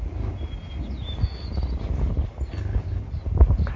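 Bison cows and calves grazing and moving close by: low, uneven scuffing and rustling from the herd, with a few short high chirps between about half a second and two seconds in.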